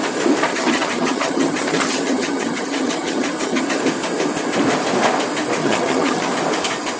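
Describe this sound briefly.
Inside the driving cab of a double-deck passenger train on the move: a steady running noise and hiss, with a few sharp wheel clicks over the track.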